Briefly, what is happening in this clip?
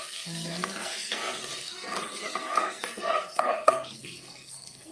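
Chopped onion and garlic sizzling in hot oil in a metal pot, with a metal ladle stirring and knocking against the pot now and then.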